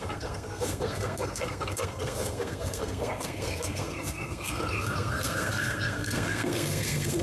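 Labrador retriever panting, faint.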